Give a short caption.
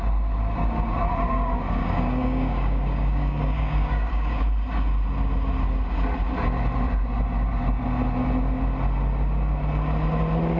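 Racing car engine heard from the open cockpit at race pace, its pitch climbing through the revs and dropping sharply at gear changes.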